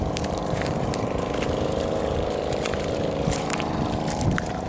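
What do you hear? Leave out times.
An engine drones steadily.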